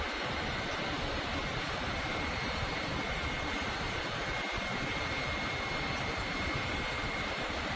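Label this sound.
machinery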